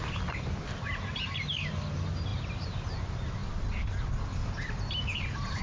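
Birds chirping in short, scattered calls over a low, steady rumble.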